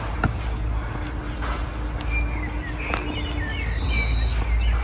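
Outdoor ambience with a steady low rumble, several short bird chirps through the middle and again near the end, and a few sharp clicks.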